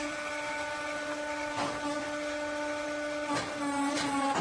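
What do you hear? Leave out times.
Wimmer band sawmill running with a steady motor hum.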